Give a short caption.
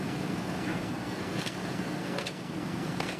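Fire engine pumper's engine and pump running steadily, with a constant low hum.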